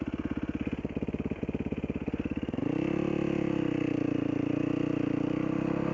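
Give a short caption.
Single-cylinder four-stroke dirt bike engine heard while riding, chugging at low revs with distinct firing pulses.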